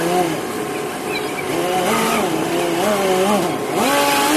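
An engine revving up and down in repeated short swells.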